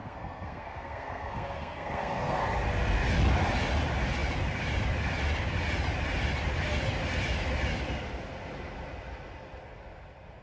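A train passing along the line. The rush of wheels on rail builds to its loudest about three and a half seconds in, carries a regular clatter over the rail joints for several seconds, then fades away.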